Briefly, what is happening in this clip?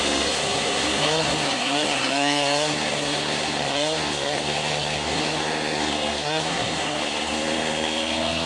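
Echo CS-7310 two-stroke chainsaw revving.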